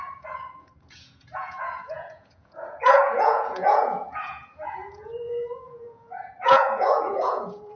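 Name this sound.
dog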